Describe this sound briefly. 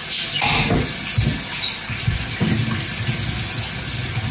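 Kitchen tap running into a stainless steel sink while dishes are washed by hand, with scattered knocks and clinks of crockery against the sink.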